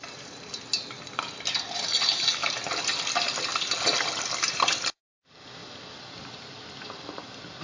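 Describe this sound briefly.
Pieces of pork deep-frying in hot oil.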